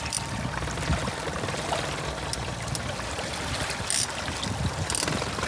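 Hooked brown trout thrashing at the water's surface beside the boat: short splashes near the start, about four seconds in and again about a second later, over steady lapping water and a low rumble.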